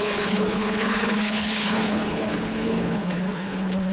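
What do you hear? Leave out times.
DTM touring cars with 4.0-litre V8 race engines accelerating past one after another. Each engine's pitch climbs, drops at a gear change.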